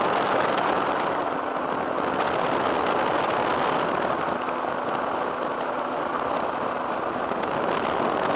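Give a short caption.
Two-stroke engine of a flex-wing microlight running steadily in flight, under a heavy rush of wind on the microphone.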